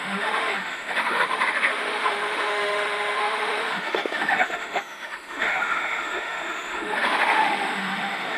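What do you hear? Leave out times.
VW Golf Mk2 Group H rally car's four-cylinder engine pulling hard at high revs inside the cabin on a gravel stage. The pitch holds fairly steady.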